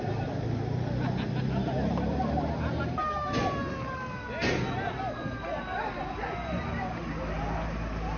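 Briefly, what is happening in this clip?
Crowd voices and running vehicle engines on a road at night.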